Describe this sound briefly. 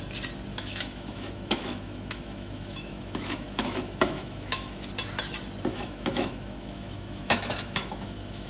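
Metal spatula scraping, tapping and clicking on the steel freezing plate of a rolled-ice-cream machine as frozen Oreo ice cream is spread and smoothed thin, with a steady low hum underneath.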